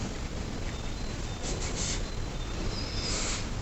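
A fine watercolour brush dabbing paint onto watercolour paper: faint, brief scratchy touches, the clearest a little under two seconds in and again about three and a half seconds in, over a low steady hiss.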